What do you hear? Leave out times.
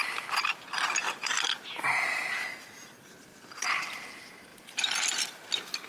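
Rustling of a cloth drawstring pouch and irregular clicking and clinking of small bone and stone pieces being handled and knocked together.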